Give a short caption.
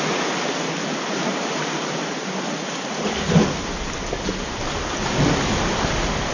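Steady rush and lapping of sea water around an inflatable kayak, with occasional splashes of the paddle.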